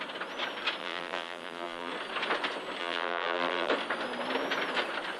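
Rally car driven at speed on a loose gravel stage, heard from inside the cabin: steady road noise with stones pinging and rattling against the underbody. A louder rush of gravel spray comes about three seconds in, followed by a single sharp knock.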